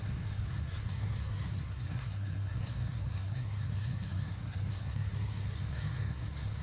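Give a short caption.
Ferrari 308 GTSi's 2.9-litre V8 idling steadily.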